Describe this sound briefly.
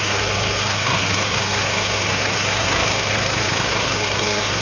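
Walk-behind lawn mower engine running steadily on a fuel-vapor feed.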